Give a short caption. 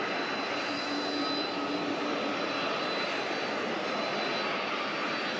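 Jet airliner engines running at taxi power.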